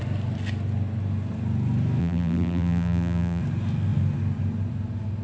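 A mother cat purring steadily while nursing her newborn kittens, a low, even hum that swells a little in the middle.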